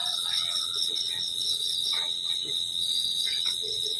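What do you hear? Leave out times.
Night chorus of crickets and other insects.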